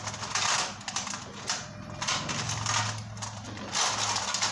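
Irregular clicks and scrapes of hands handling a soldering gun and the parts of an LED tube light during a solder repair, over a faint low hum.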